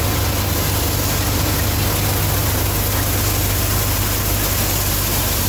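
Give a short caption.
Compact Prime combine harvester running under load while cutting and threshing soybeans: a loud, steady drone of engine and threshing mechanism with a strong low hum.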